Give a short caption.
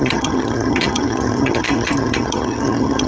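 Hand-cranked honey extractor spinning honeycomb frames in its metal drum. The crank gearing runs with a steady rumble and irregular sharp clicks.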